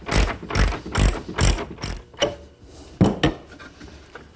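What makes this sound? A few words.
ratchet wrench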